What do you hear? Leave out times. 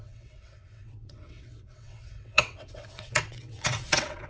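Handheld adhesive tape runner drawn in short strokes across the back of a cardstock panel, laying down glue.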